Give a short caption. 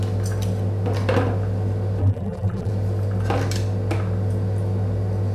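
Scattered small metallic clicks and taps from a laptop's copper heatsink-and-fan assembly being handled and a small screwdriver working the fan's screws.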